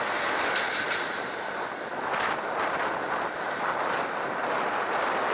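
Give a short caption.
Wind rushing over the microphone of a camera on a moving bicycle, mixed with traffic noise from cars on the road.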